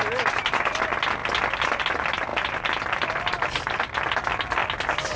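A small crowd clapping and applauding, a dense patter of hand claps.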